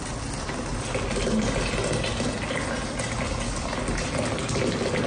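Freshly boiled water poured from a kettle in a steady stream into a stainless steel pot of dried sea cucumbers, splashing onto them as the pot fills.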